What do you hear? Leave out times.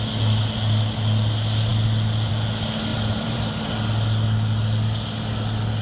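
Heavy diesel engines of airport runway snow-clearing machines, a rotary snow blower and a runway sweeper, running in a steady low drone with a constant hiss over it.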